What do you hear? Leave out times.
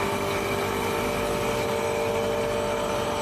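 Three-layer cast stretch film production line running: a steady machine hum with several constant whining tones.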